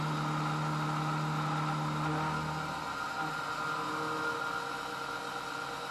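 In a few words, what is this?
CNC mill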